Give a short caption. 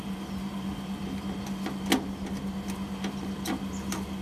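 A steady machine hum with a low rumble, broken by scattered clicks and knocks.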